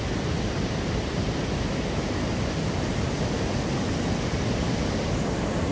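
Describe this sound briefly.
Fast-flowing river water rushing and churning over rocks: a steady, even hiss that grows a little louder over the span.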